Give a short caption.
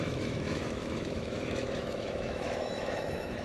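Single-engine aerobatic propeller plane flying past low.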